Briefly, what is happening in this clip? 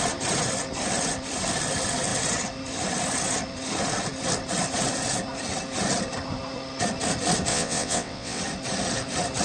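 Wood lathe running with a steady hum while a hand-held turning tool cuts a spinning wood blank: a continuous scraping of shavings coming off, with frequent sharp clicks as the edge bites.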